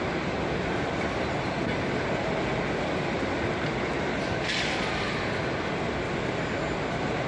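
Model trains running on an exhibition layout amid the steady hubbub of a busy exhibition hall. There is a short click about one and a half seconds in and a brief hiss about four and a half seconds in.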